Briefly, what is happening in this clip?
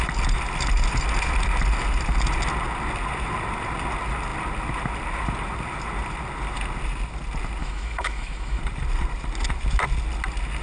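Mountain bike riding down a rough dirt singletrack: a steady low rumble of the ride with wind on the microphone, broken by several sharp clicks and knocks from the bike rattling over bumps.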